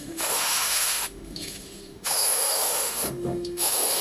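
Aerosol cleaner spray hissing in three bursts, two of about a second each and a shorter one near the end, sprayed onto an idle air control valve to clean off carbon.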